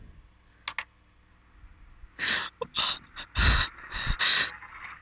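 A woman laughing in five or so breathy bursts, starting about two seconds in, close to a headset microphone. The loudest burst reaches the top of the recording level.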